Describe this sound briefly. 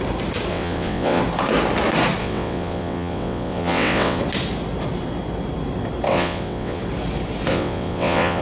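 Hand work on the vinyl wrap of a mini fridge: about a dozen short scrapes and taps at irregular intervals.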